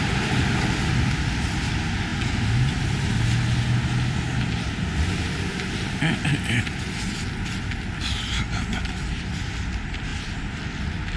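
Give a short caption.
City street traffic.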